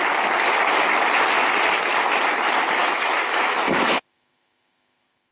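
Audience applauding at the close of a speech, steady and sustained, then cut off abruptly near the end.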